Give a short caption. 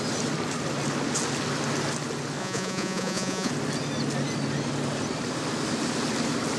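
Steady drone of a boat engine over a constant rush of wind and choppy water.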